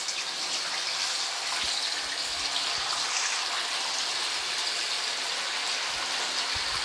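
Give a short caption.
Marinated chicken pieces deep-frying in hot oil in a wok, a steady dense sizzle as more pieces go into the bubbling oil.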